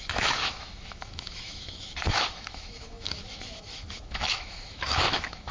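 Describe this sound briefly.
Baking soda squeezed and crushed between the hands.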